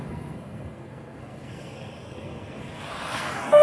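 Low wind and street noise, then a rush of breath into a shofar about three seconds in, and the horn starting a loud, steady, single-pitched blast with overtones near the end.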